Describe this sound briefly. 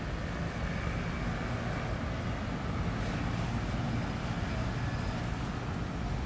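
Steady rumble of road traffic at a busy intersection: cars and motor scooters running and passing.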